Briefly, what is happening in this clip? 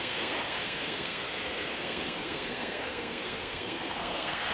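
Steady rushing of a park fountain's falling water.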